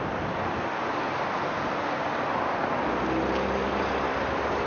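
City street traffic: a steady rush of passing cars. About three seconds in, a vehicle's engine hum joins it.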